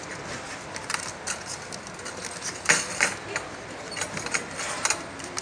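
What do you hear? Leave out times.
Plastic pet carriers being handled and shifted on a hard floor: scattered clicks and knocks.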